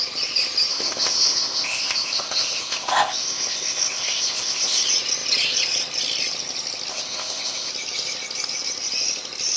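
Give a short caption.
A steady, high-pitched chorus of insects chirping, with bird chirps mixed in and a couple of brief clicks.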